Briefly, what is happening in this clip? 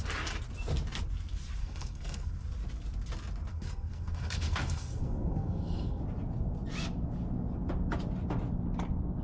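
Handling noise from a large cardboard-boxed condensing unit being slid across a van's cargo floor and onto a hand truck: irregular knocks, thumps and scrapes.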